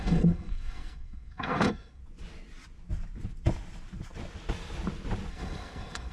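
Wind rumbling on the microphone, with scattered knocks and clunks of doors or panels being handled. A short low voice-like sound comes near the start, and a sharper knock about one and a half seconds in.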